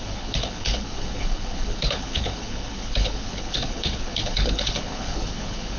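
Computer keyboard keys pressed one at a time at an uneven pace, about fifteen sharp clicks with short bunches of quick strokes, as a date is typed into a form.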